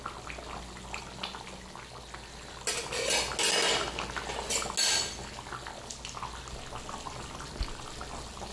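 Chicken curry bubbling in a steel kadai. From about three seconds in, a metal spatula clatters and scrapes against the pan and cooktop for about a second. A sharp clank follows at about five seconds as it is set down.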